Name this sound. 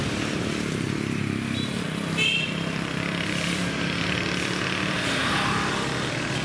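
motorbike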